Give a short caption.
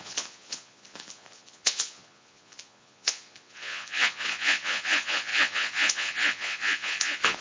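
Footsteps and rustling in dry fallen leaves.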